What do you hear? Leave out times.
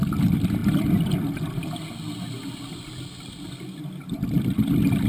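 Scuba diver breathing through a regulator underwater.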